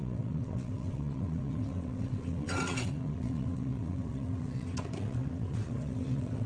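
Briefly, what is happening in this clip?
Steady loud hum and rumble of commercial kitchen machinery, typical of an extractor hood fan.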